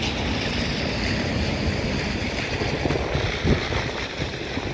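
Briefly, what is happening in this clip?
City street noise.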